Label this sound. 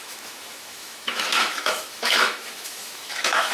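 handling noise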